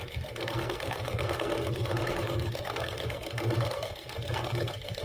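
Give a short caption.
Sewing machine stitching lace trim onto a silk blouse neckline, running in long, even runs.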